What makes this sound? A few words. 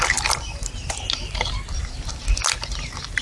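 crab shell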